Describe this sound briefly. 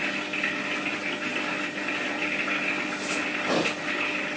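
A steady rushing hum throughout.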